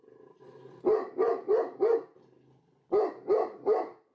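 A dog barking in two runs: four barks in quick succession, then three more about a second later.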